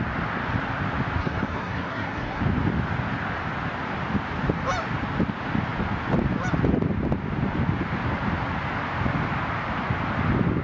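Steady wind rushing over the microphone at the open lakefront, with a few short water-bird calls in the middle stretch, goose-like honks.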